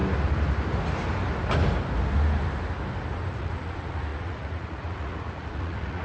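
A boat loader's electric winch motor whirs and stops just after the start, then a small dinghy's hull slides along the loader rack into a pickup truck bed with a steady scraping rumble, a knock about one and a half seconds in, and louder scraping again near the end.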